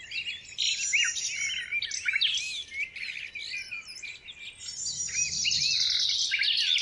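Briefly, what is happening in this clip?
Many birds chirping and twittering at once: a dense, unbroken run of high, overlapping calls and quick trills.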